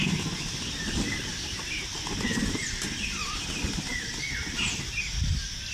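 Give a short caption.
Small birds chirping and tweeting in many short high calls throughout, with a few soft flutters of pigeon wings.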